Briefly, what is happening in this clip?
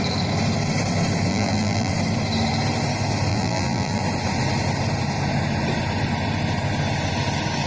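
Heavy diesel earthmoving machinery, a crawler bulldozer and a hydraulic excavator, running steadily.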